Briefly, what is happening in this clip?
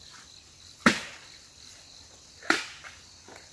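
Irregular sharp knocks or chops.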